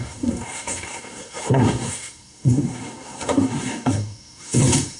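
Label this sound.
workbench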